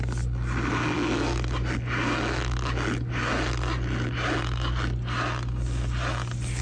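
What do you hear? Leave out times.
A plastic spoon scraping and crunching through dry, crumbly clumped powder in a clear plastic tub, in irregular strokes that come and go, over a steady low hum.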